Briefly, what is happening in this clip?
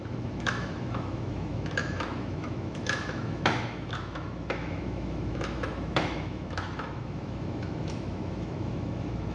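Irregular metal clicks and clinks of an adjustable wrench being handled and fitted onto an electric scooter's rear axle nut, with a few louder knocks.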